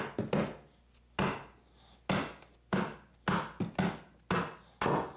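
Rubber mallet knocking against a wooden chair frame, about a dozen sharp blows at irregular intervals, some in quick pairs, to drive the old glued joints apart for re-gluing.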